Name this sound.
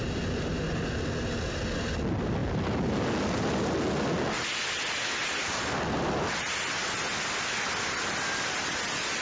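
wind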